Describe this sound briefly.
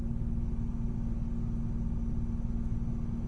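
A steady low hum and rumble, with a few faint, sharp clicks from a flag pick working the pins of a brass Yale six-pin dimple rim cylinder held under a tension wrench.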